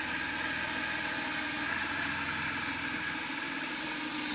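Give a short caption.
DeWalt cordless drill running steadily as a hole saw with a pilot bit cuts through the plastic wall of a tool box.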